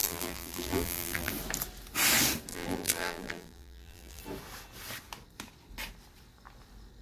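Handling noises on a workbench: rustling and scraping with scattered clicks and knocks, loudest about two seconds in, then thinning to faint clicks over a low steady hum.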